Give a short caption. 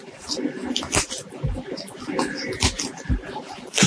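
Soft bread dough being pulled off a rolled log by hand and the pieces set down on a plastic mat.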